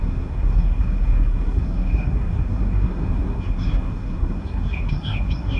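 Outdoor ambience: a steady low rumble with birds chirping, a few scattered chirps and then a quick run of short chirps near the end.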